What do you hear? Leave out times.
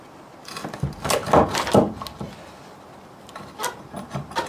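Old wooden board being worked loose from the top of a concrete foundation wall.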